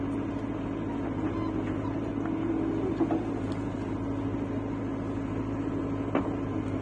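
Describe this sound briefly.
JCB 3DX backhoe loader's diesel engine running steadily under load.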